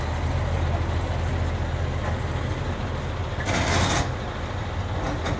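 A large vehicle engine idling, a steady low hum, with a short loud hiss of air about three and a half seconds in.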